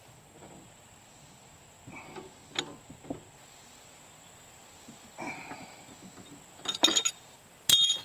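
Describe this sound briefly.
Pipe wrench working a threaded tee onto a black iron gas pipe: scattered metal clicks and clinks as the fitting is turned tight.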